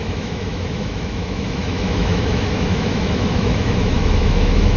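Car cabin noise heard from the driver's seat: a steady low rumble of engine and road, slowly getting louder.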